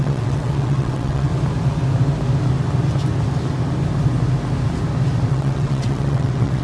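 Steady low hum of an MTR East Rail Line electric train carriage, heard from inside by the closed doors, with a couple of faint ticks.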